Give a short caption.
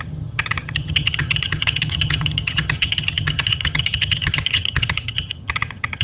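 Typing on a Geonworks Frog Mini 60% mechanical keyboard with Krytox-lubed WS Onion switches, an FR4 half plate and GMK keycaps: fast, continuous keystrokes.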